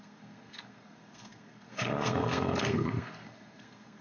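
A low, raspy growl-like vocal sound lasting just over a second, starting about halfway through, after a couple of faint clicks.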